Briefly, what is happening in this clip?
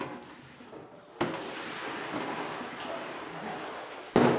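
Irregular hard knocks and thumps on a stainless steel bakery worktable as bread dough is torn off, slapped down and handled beside metal trays.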